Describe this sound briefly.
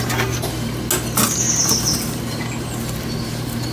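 Recorded winter birdsong.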